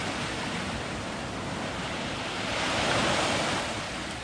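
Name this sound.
ocean waves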